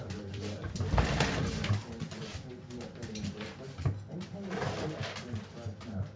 feeding the dogs while listening yet another pledge for your money from
evolutionary radio KPFA from Berkeley